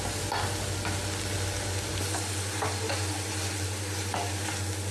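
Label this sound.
stirring pot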